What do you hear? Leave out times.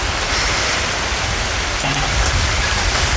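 Steady hiss of rain, with a few sharp clicks or knocks.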